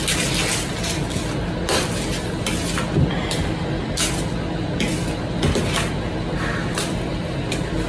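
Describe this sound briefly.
A spatula stirring whipped topping in a metal mixing bowl: soft squishing and scraping, with irregular clinks and taps against the bowl and a few sharper knocks.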